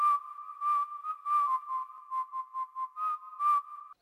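Whistling: a high tune that steps back and forth between two close notes, each note set off by a breathy puff.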